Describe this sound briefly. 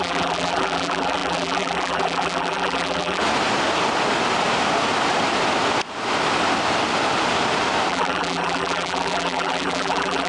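Taughannock Creek in flash flood: muddy whitewater rushing through rapids in a loud, steady rush.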